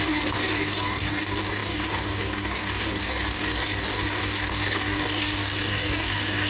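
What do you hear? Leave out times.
Bucket blaster keg washer running: a submersible pond pump in a bucket drives hot cleaning solution up through a T-piece into an upturned stainless corny keg, spraying and splashing steadily inside it over a steady low pump hum.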